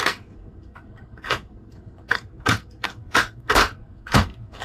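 Sharp plastic-and-metal clacks, about eight of them at an uneven pace, as the plunger of a 3D-printed AR-15 speed loader is pushed down again and again to drive cartridges into the magazine. The maker suspects the plunger is a hair too short to seat the rounds fully.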